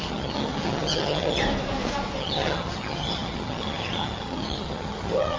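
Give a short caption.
Small birds chirping on and off over a steady low hum.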